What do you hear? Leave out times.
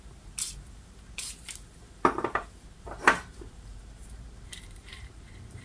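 Short hisses of WD-40 aerosol sprayed onto a washing-machine universal motor's rotor ball bearing: three quick bursts.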